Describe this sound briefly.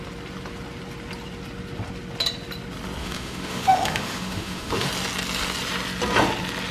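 Pasta, broccoli and red bell pepper sizzling in a frying pan while a spatula stirs pesto through them, with a few sharp clicks of the spatula against the pan.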